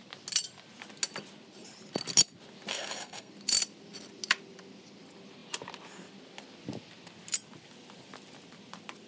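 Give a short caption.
Irregular sharp metallic clinks, clicks and rattles of tools and hardware being handled.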